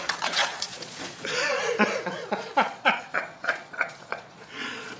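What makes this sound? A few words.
laughter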